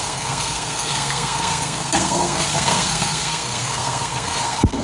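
Sliced onions sizzling in hot oil in an aluminium pot, stirred with a slotted metal spatula as they brown. A small click about two seconds in and a sharp knock near the end.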